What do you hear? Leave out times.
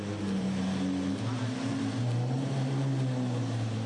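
Gintani-tuned Lamborghini Aventador SVJ's V12 running at low speed with a deep, steady drone.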